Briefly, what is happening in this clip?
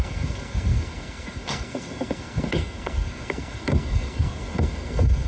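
Hard plastic trim panels on a Yamaha TMAX scooter's floorboard clicking and knocking as they are fitted together by hand: several sharp snaps and taps with soft rubbing of plastic between.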